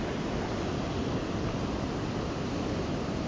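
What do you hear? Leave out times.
Steady rushing of whitewater pouring over a dam spillway into the river.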